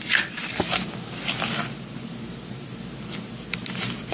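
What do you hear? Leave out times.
Paper leaflets and cards being handled and leafed through: intermittent rustling and flicking of paper in bouts, with a few short clicks.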